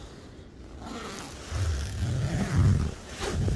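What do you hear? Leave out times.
Nylon tent fabric rustling and being handled.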